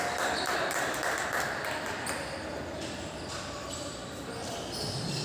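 Match sounds in a large hall: six sharp knocks about a third of a second apart in the first second and a half, then brief high squeaks over a low background of voices.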